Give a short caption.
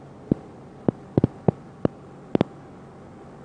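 About a dozen sharp clicks at irregular spacing, often two close together, over a faint steady background: handling noise from a small clip-on microphone being moved and knocked against a laptop's plastic case.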